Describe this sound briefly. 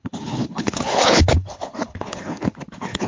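Footsteps crunching through dry fallen leaves and loose stony soil, in irregular runs of crackling steps with short pauses between them.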